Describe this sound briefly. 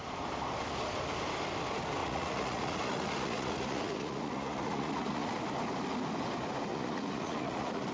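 Taiwan Railways E400-class electric locomotive (E402, built by GE) hauling a rake of passenger coaches through a station at speed without stopping.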